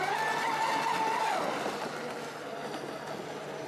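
Twin brushless electric motors of an RC catamaran speedboat running at high speed with a high whine, which falls in pitch and fades about one and a half seconds in, then picks up again near the end.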